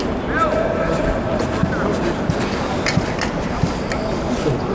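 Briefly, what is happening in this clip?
Referee's whistle.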